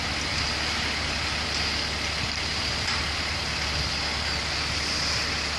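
Engine of a Manitou lifting machine running steadily at idle as a low hum under wind noise, with a few faint clicks about two to three seconds in.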